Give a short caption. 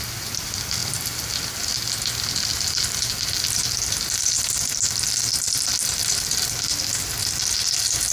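Breaded salmon-and-avocado sushi roll frying in hot oil in a pan: a steady crackling sizzle.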